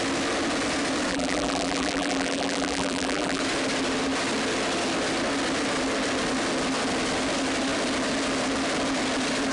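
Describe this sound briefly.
Very loud, steady drone of a field of NASCAR stock cars' V8 engines running around an oval together, their pitch drifting only slightly.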